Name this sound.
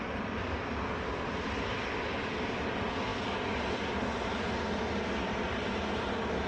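jet engine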